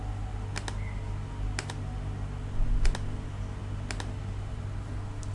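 Computer mouse clicks, about five, some in quick pairs, roughly a second apart, over a low steady hum. A dull low thump comes about halfway through and is the loudest sound.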